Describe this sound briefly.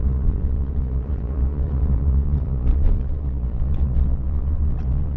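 Steady low rumble of a car's engine and tyres on a wet road, heard from inside the moving car, with a faint steady engine hum.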